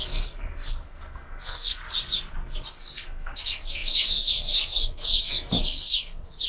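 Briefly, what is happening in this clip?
A flock of sparrows chirping, with many rapid, overlapping short chirps that come in bursts separated by a few brief lulls.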